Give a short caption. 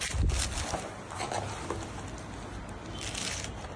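A saree being unfolded and spread out by hand: fabric rustling in short swishes.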